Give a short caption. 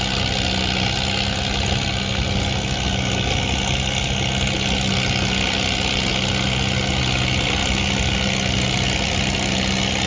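Antique farm tractor engine running at a steady, unchanging speed.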